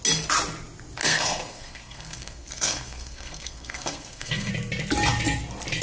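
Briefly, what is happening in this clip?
A spatula stirring pasta in a thick sauce, scraping and knocking against the side of a metal kadhai.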